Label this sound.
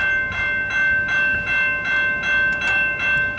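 crossing bell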